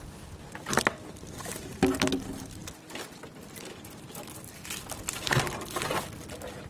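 A few sharp knocks and scraping rustles as a live mud crab is pinned against a boat deck and bound with plastic string.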